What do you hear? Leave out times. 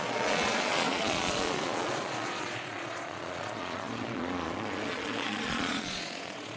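Several V8 street stock race cars running at racing speed on an oval, their engines rising and falling in pitch as they pass.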